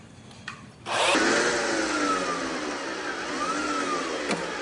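Pipe Master pipe-threading machine starting up about a second in and running as it twists two steel rods together, its motor whine falling, rising again and falling. A sharp click near the end.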